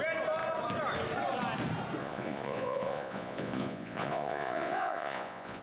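Basketball bouncing on a hardwood gym floor, a series of irregular thuds, over background voices in an echoing gym.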